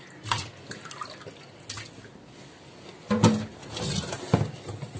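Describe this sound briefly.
Water splashing and sloshing as sardines are rinsed and rubbed by hand in a steel bowl of water in a stainless-steel sink.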